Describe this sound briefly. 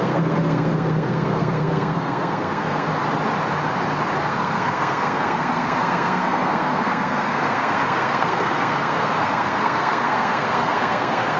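Steady freeway traffic noise: a continuous, even rush of tyres and engines from many passing vehicles.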